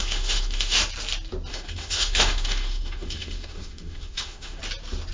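Foil wrapper of a Panini Elite Extra Edition baseball card pack crinkling and tearing as it is ripped open by hand, a run of irregular sharp crackles.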